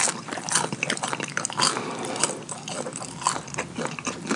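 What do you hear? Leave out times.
Close-miked wet chewing and lip-smacking of cheese-sauce-soaked pizza, with a steady run of rapid sticky clicks, plus squelching as the sauce-covered food is squeezed in gloved hands.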